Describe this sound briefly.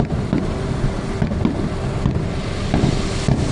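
Fireworks display.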